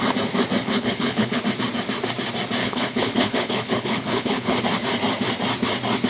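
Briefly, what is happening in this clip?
Pencil shading on paper.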